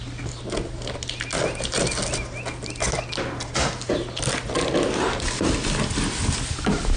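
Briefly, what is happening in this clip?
Cardboard shipping box being opened by hand: scattered scrapes, rustles and taps as the flaps are pulled apart.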